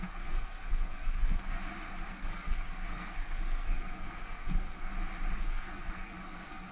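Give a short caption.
Bicycle rolling fast over a rough gravel and dirt trail.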